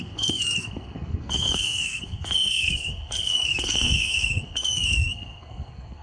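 A Black Cat Little Dynamite firework burning on the ground and spraying sparks, giving about seven shrill whistling bursts, each half a second to a second long, with short gaps between them.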